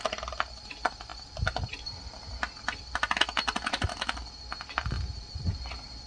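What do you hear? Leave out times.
Brushless-motor RC crawler with a belt-driven 3542 1000kv outrunner creeping at very low throttle: several short spells of faint, quick clicking and rattling from the drivetrain, separated by pauses, over a faint steady high whine.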